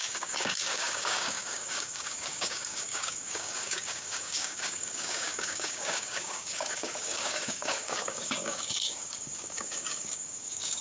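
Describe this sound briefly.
Cardboard box scraping and rustling, with irregular clicks and knocks, as a boxed compact fluorescent lamp is handled and slid out of its carton.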